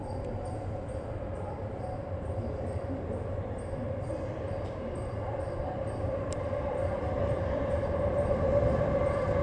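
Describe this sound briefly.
JR East E233 series 2000 subway-through train approaching through the tunnel: its rumble and a steady hum grow steadily louder.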